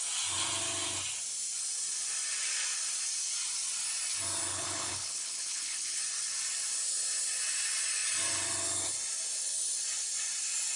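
Airbrush spraying thinned acrylic paint, a steady hiss of air. A short low hum comes in three times, about four seconds apart.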